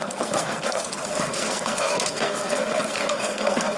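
Hard plastic wheels of a child's ride-on tricycle rolling over a concrete sidewalk: a steady grinding rattle with scattered clicks, which picks up as the tricycle sets off.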